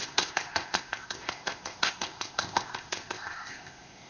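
A rapid series of faint, sharp clicks, about six a second, stopping a little after three seconds in.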